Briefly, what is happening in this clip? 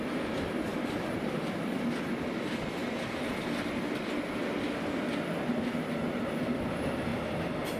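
A train rolling along the track: a steady rumble of wheels on rail with a faint low hum and a couple of sharp clicks.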